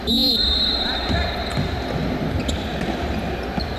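Basketball game on a hardwood court in a large hall: a brief shout with a shrill high tone about a third of a second in, then the ball bouncing and scattered knocks as play moves up the court.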